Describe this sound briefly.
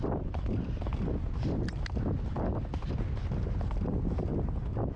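A horse's hooves striking a grass track in a steady run of hoofbeats, with wind rumbling on the microphone.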